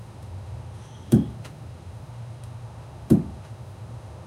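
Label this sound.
lacrosse ball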